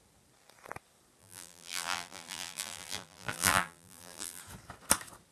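Paper rustling as the pages of a spiral-bound sketchbook are turned and smoothed by hand: a series of short brushing and crinkling sounds that start about half a second in.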